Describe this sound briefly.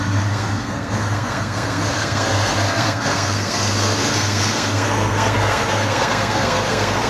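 Drain-cleaning machine running steadily with a constant low hum under the hiss of a high-pressure water jet spraying.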